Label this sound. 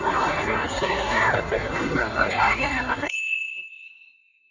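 chime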